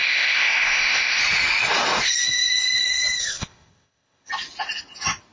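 Gas blowtorch hissing steadily, with a high whistling tone over the last second before it cuts off about three and a half seconds in. A few faint clicks and light knocks follow.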